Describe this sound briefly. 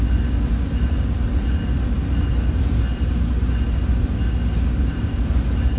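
Commuter train running between stations, heard from inside a passenger coach: a steady low rumble of wheels and running gear with a faint steady high tone above it.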